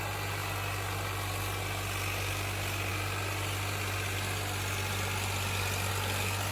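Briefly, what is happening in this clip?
Farmtrac 60 tractor's diesel engine running steadily while it drives a rotavator through the soil.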